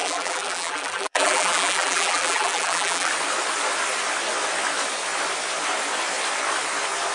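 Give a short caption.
Small shallow stream running over rocks and stones.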